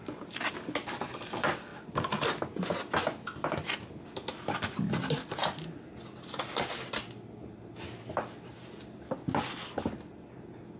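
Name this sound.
handling noise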